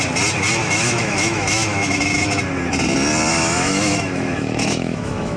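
Trail motorcycle engine running while being ridden, its revs rising and falling with the throttle.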